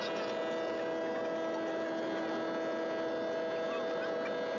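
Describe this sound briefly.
Jet airliner engines heard from inside the cabin during the climb after takeoff: a loud, steady rush with several droning tones held at an even pitch.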